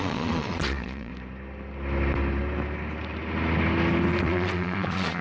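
Nissan Y60 Patrol's engine pulling the vehicle over beach sand, heard from inside the cab as a steady low rumble. It eases off about a second in, then climbs steadily in pitch from about two seconds in as the vehicle accelerates. A few short sharp knocks come through, as from the body jolting over bumps.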